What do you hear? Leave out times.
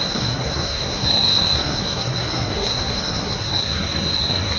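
Crickets trilling steadily in the background, one continuous high-pitched trill.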